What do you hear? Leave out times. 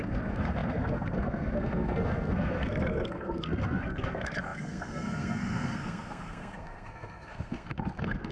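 Scuba diver's regulator breathing heard underwater.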